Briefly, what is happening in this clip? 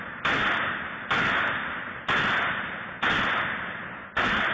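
Glock 19 9 mm pistol shots slowed to quarter speed.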